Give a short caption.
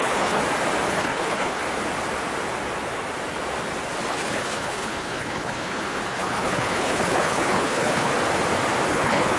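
Small waves breaking and washing up over a flat sandy beach: a steady rush of surf that swells and eases slowly.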